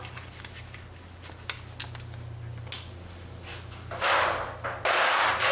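A few light clicks, then loud bursts of plastic rustling through the last few seconds: the clear plastic bag of a new braided stainless brake hose being handled.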